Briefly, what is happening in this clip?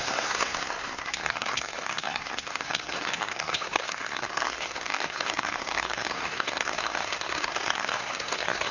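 Steady rain falling, a dense hiss of many small drop ticks that grows a little louder through the stretch.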